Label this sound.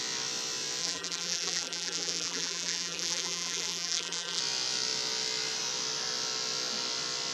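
hair clippers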